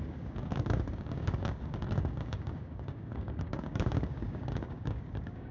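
Fireworks display: aerial shells bursting in quick succession, a dense, unbroken run of booms and crackles with several bangs a second over a constant low rumble.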